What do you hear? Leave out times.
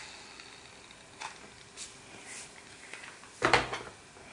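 Ferm hot glue gun in use: scattered small clicks and ticks from its trigger and feed as glue is laid onto felt.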